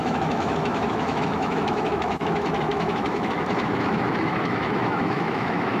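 A Tinkerbell-type 10¼-inch gauge miniature steam locomotive running past while hauling passenger carriages on the miniature railway, with a quick, even beat over a steady rumble.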